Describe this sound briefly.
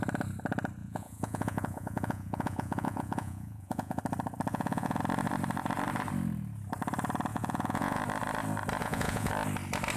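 Ported drag-bike motorcycle engine revving hard. The throttle is opened and held again and again.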